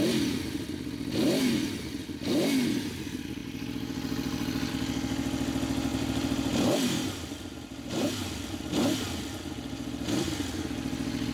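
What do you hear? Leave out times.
Aprilia Tuono V4 R's 1000 cc V4 engine through a full Arrow exhaust system.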